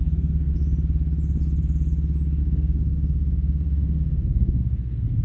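Narrowboat's diesel engine running steadily under way, a low, evenly pulsing note, which changes about four and a half seconds in.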